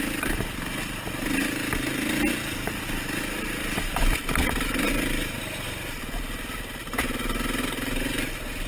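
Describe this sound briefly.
KTM 450 single-cylinder four-stroke dirt bike engine running under load.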